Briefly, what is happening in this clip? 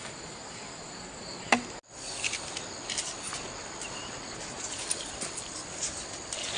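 A machete chops a green bamboo pole.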